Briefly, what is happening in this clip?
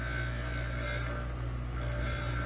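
Electric piston-ring gap grinder running.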